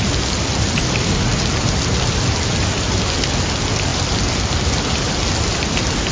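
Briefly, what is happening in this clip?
Steady rain falling: an even hiss with many small drop ticks throughout.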